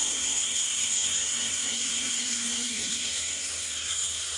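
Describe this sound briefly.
Oscillating dual-action polisher running steadily, its microfiber cutting disc working compound over a plastic headlight lens. A steady motor hum and whine with no change in speed.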